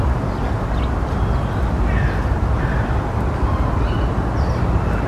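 A few faint, short, harsh calls of a kea, a New Zealand mountain parrot, over a steady low rumble of background noise.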